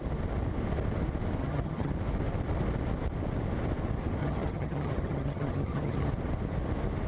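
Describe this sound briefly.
Phoenix bass boat running at speed on open water: a loud, steady rush of wind on the microphone over the noise of the outboard motor and hull.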